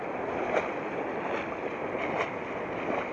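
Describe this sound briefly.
Shallow surf washing and foaming over a sandy beach: a steady rush of water that swells and eases slightly, with wind on the microphone.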